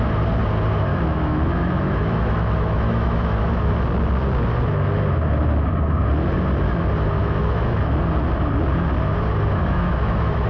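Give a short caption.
Dirt modified race car's V8 engine at racing speed, heard from the in-car camera, its pitch rising and falling repeatedly as the driver gets on and off the throttle through the turns.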